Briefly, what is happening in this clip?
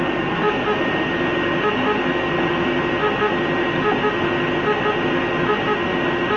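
Prusa i3 3D printer printing: its stepper motors whine in short pitched tones that keep changing as the print head and bed move, over the steady whir of the hotend's cooling fans.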